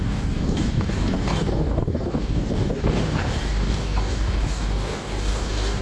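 Wind rushing over a body-worn action camera's microphone while a cyclocross bike rolls over wet tarmac, with tyre noise and a few light clicks from the bike.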